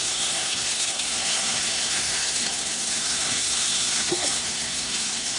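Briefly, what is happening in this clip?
Piñon nuts in their shells pouring in a steady stream from a cloth sack into a glass bowl, a continuous dry rattle of small hard nuts against the glass.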